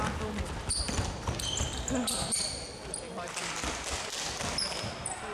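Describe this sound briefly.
Basketball bouncing on a hardwood court during play, with sneakers squeaking and players calling out, echoing in a large sports hall.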